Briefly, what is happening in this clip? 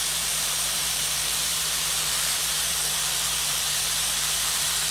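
Dustless wet abrasive blaster nozzle spraying water and abrasive onto asphalt as a loud, steady hiss, stripping spilled paint, with a steady low hum underneath.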